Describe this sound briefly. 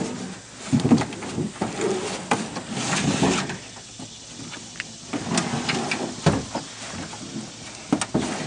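Irregular knocks, scrapes and scuffs as a large snapping turtle is held down and struggles in a small boat.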